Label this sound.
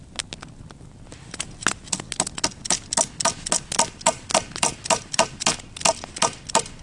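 knocking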